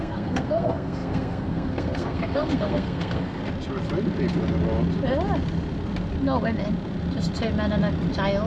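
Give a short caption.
Motorhome engine and road noise heard from inside the cab while driving: a steady low drone.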